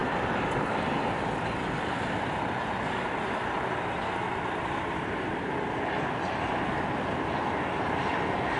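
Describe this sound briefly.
Airbus A320's twin IAE V2500 turbofan engines as the jet climbs away after takeoff: a steady, even jet noise.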